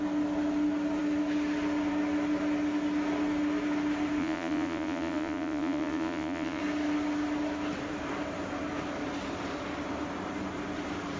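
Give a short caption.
Pillow filling machine running: a steady motor hum over an even hiss.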